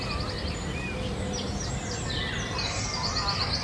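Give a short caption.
Birds singing: quick trilled, chirping phrases in two bouts.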